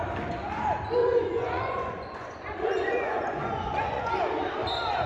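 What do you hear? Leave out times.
Basketball bouncing on a hardwood gym court during a game, under constant overlapping voices of players and spectators in a large gymnasium.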